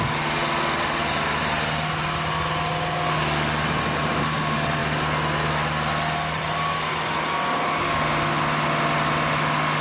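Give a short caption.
Atlas hydraulic excavator's diesel engine running steadily under work, its pitch and load shifting now and then as the boom and beet grab move.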